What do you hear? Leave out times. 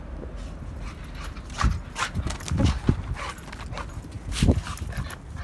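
Pitbull puppy running and bounding through snow.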